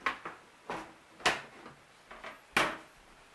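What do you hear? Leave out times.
Side panel of a Cooler Master CM Storm Trooper computer case being fitted onto the case and slid into place: a run of irregular sharp knocks and clicks.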